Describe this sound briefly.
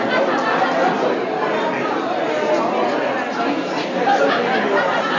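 Many people talking at once: indistinct chatter from a gathered congregation, with no single voice standing out.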